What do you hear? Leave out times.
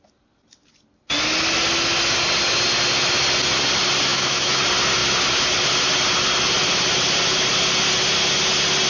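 Handheld electric mixer running inside a hollowed pineapple, blending the flesh.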